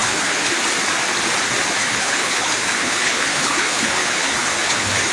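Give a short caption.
Shallow rocky stream running, a steady rush of water.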